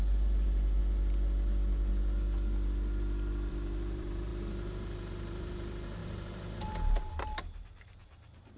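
Toyota MR2 engine idling steadily inside the cabin, then switched off at the ignition key about six and a half seconds in, with a few sharp clicks as it shuts down.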